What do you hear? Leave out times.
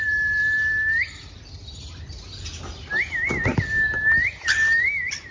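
Cockatiels whistling.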